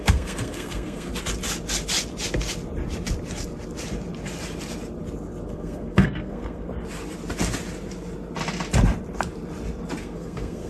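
Paper towel rubbed and dabbed over the salted pork belly skin, rustling as it blots up moisture, followed by soft handling noises and a couple of dull thumps as the raw slab is moved and laid on a cutting board, the heavier one about nine seconds in.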